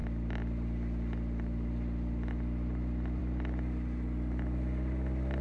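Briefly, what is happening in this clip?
Car engine heard from inside the cabin.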